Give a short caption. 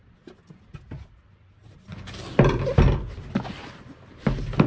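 A cardboard box being worked open: its packing tape cut and pulled away, with cardboard scraping and rustling and the box knocking against a table top at irregular moments.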